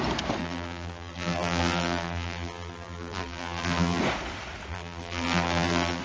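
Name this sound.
sea waves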